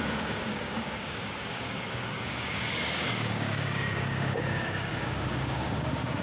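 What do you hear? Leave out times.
Road traffic running by on a town street.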